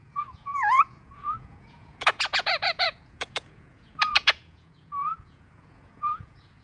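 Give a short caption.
Rose-ringed parakeet calling.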